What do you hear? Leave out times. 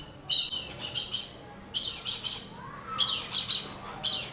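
Black kite calling: a string of short, high chirps, often in pairs, about ten in all.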